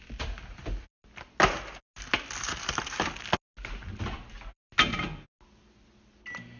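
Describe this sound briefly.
Quick-cut kitchen handling sounds: food being taken from a pantry and a plastic bread bag crinkling.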